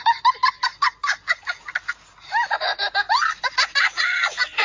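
Talking parakeet calling in a rapid string of short high notes, about five a second, for the first two seconds, then a run of longer notes that bend up and down in pitch.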